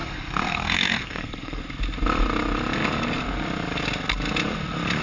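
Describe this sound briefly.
Yamaha dirt bike ridden along a woodland trail, its engine revving up and down with the throttle, heard close from the rider's helmet.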